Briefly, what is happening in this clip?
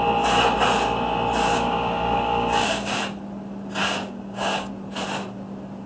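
A cloth rubbing and dabbing against a painted tumbler cup in short scratchy bursts, over a steady electrical hum with several fixed tones.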